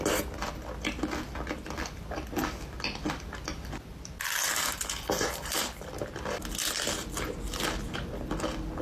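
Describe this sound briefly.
Crunchy biting and chewing of food: a pickle, a hard taco shell and a breaded chicken sandwich, in a series of crackly bites.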